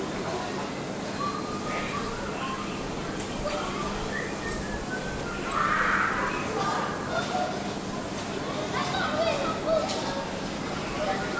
Rue du Four Becard, Saint-Denis, France - Rue du Four Becard
This recording is one of a series of recording, mapping the changing soundscape around St Denis (Recorded with the on-board microphones of a Tascam DR-40).